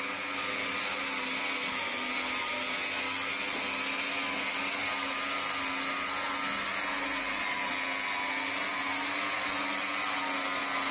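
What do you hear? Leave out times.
Homemade dough mixer running steadily, its electric motor whining as the hook kneads dough in a stainless steel bowl. The hum holds one pitch.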